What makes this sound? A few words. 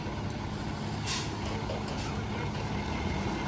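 fire truck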